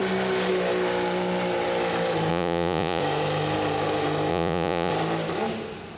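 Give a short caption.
Diesel pickup truck engine running flat out under load as it pulls a weight sled.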